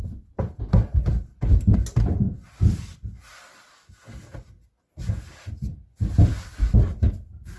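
Hands patting and pressing a slab of flour, salt and water hardtack dough on a floured wooden board, squaring up its edges: irregular thumps on the board with rubbing and brushing in between.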